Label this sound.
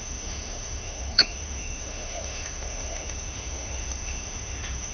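ambient noise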